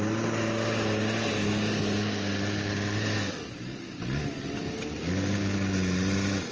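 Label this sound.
backhoe loader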